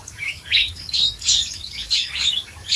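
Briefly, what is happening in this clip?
A chorus of many small songbirds in an aviary, with dense overlapping high chirps and calls that go on without a break.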